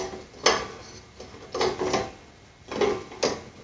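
A handful of short, irregular metallic clicks and scrapes as the idler pulley on a Snapper rider's mower deck is worked by hand, its self-locking nut being backed off. The sharpest click comes about two-thirds of a second in.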